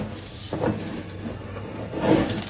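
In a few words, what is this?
sewer camera cable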